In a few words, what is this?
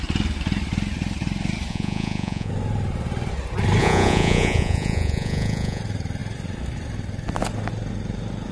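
motorcycle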